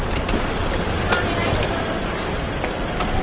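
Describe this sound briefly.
City street traffic noise: a steady low rumble of vehicles, with a few light clicks scattered through it.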